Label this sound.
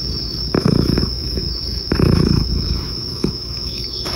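cat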